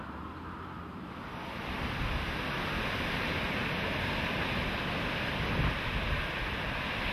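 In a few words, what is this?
wind and surf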